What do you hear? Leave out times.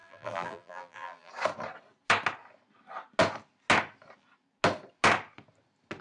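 A rubber chicken slapped repeatedly against a wooden tabletop: about ten sharp, loud whacks at uneven intervals.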